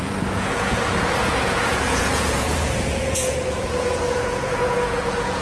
Sound effects > Vehicles
Sun Dec 21 2025 (3)
highway, road, truck